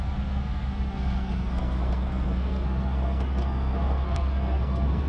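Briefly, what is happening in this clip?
Hyundai Robex 450LC-7 excavator's diesel engine running steadily with a hydraulic whine as the machine swings and travels.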